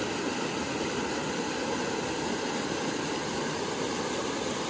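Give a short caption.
Rushing water of a small mountain creek spilling over rocky cascades: a steady, loud rush.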